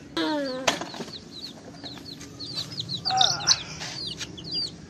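Chicks peeping: many short, high, rapid peeps throughout, with two louder, lower, falling calls about half a second in and past the middle. There is a sharp knock about a second in.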